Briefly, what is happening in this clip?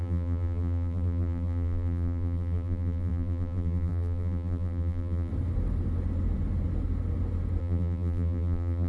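Steady low rumble of a car driving along a road, from its tyres and engine.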